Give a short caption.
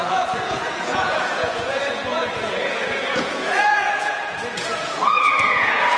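A basketball bouncing on a hard indoor court floor as players dribble and shoot, with repeated sharp thuds throughout, over players' voices calling out.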